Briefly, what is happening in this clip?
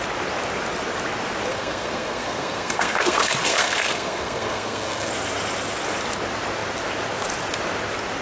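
Steady rush of water pouring from an inflow pipe into a fishing pond.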